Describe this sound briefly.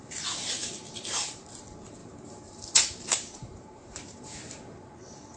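Athletic tape being pulled off the roll and torn in short pulls while a heel lock is wrapped around an ankle, with hands rubbing the strips down. A few sharp snaps stand out.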